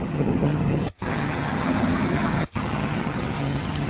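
Street traffic noise, a steady rushing hum of vehicles, louder and heavier in the low end during the first second. It breaks off in two short silent gaps, about a second in and again just before three seconds, where short clips are joined.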